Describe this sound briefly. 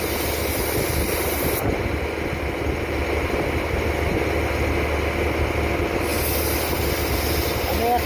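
Compressed air hissing from an air chuck as a deflated pneumatic wheel tire is inflated to seat its bead on the rim. The hiss cuts in and out several times over a steady low hum.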